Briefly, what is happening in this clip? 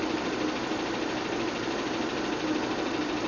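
Bell & Howell 122 LR 8mm film projector running at its highest speed: a steady mechanical whirr of its motor and film-advance mechanism, with a constant hum.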